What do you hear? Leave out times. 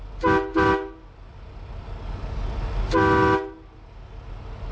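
Three-trumpet air train horn on a Kenworth T680 semi sounding in short blasts on its first test after installation.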